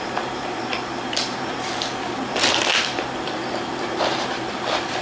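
Soft rustling and crinkling of McDonald's paper sandwich wrappers being handled, with small clicks and one louder crinkle about three seconds in.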